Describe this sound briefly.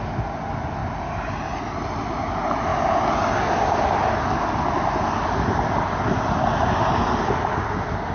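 Road traffic, with cars passing close by, over gusts of wind buffeting the microphone.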